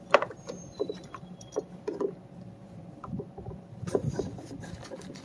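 A hand rummaging in the pockets of a fabric Veto Pro Pac tool bag: scattered light clicks, taps and rustles at irregular intervals as small items are put away and handled.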